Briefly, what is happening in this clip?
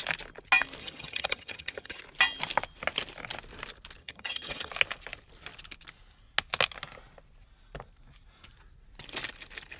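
Loose stones being pulled and shifted by hand in a rubble pile: stones clinking and knocking against each other, with gravel scraping, in irregular clusters.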